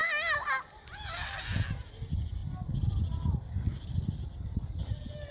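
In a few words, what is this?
child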